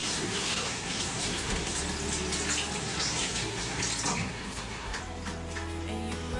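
Irregular wet squelches and splashes of hands working with water and wet hair, over a steady low hum.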